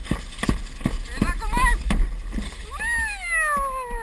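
Alpine slide sled running down its fibreglass track, clattering over the track joints with a low rumble of wind on the microphone. Near the end a rider's voice gives a long, high, falling cry.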